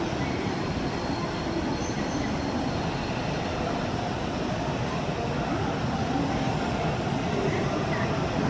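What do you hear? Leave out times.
Steady ambient hum of a large, busy railway station hall, a blend of crowd noise and train sounds with no single standout event.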